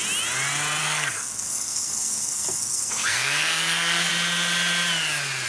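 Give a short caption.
Cordless random orbit sander running steadily with a motor hum and a hiss of 120-grit paper on hardwood decking.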